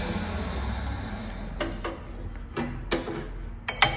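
Spiral planer thicknesser running down after being switched off, its hum fading away. A few sharp clicks come in the second half.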